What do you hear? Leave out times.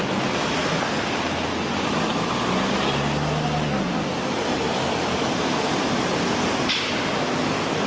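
Bucur LF tram running past through a turn under steady street traffic noise.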